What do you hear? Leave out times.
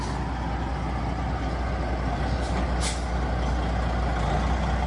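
Detroit Diesel Series 60 inline-six diesel in a Freightliner Classic 120 tractor idling steadily, with a few brief sharp hisses and clicks here and there.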